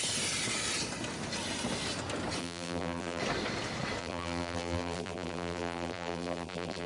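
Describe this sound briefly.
Amemiya No. 21 narrow-gauge steam locomotive and its coaches running past, wheels clicking over the rail joints.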